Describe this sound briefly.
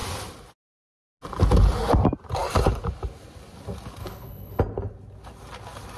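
Thin plastic grocery bags rustling and crinkling, with repeated knocks as boxes, jars and packages are set down on a granite countertop.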